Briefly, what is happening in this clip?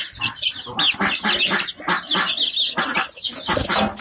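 Young desi chickens feeding: a dense patter of quick beak pecks at grain, mixed with high, arching chirps and soft clucks.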